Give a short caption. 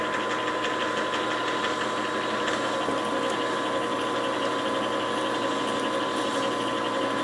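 Grizzly G4000 metal lathe running under power with the half nuts engaged, feeding the carriage for a thread-cutting pass: a steady gear whine with a few fixed tones.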